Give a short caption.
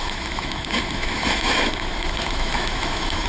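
Wind rushing over the camera microphone and a snowboard's edges scraping the snow while riding downhill.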